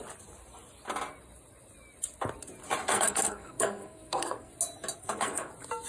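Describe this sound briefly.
A slotted metal spoon and a cast-iron skillet being handled on a camp stove grate, heard as a series of short scrapes and clatters.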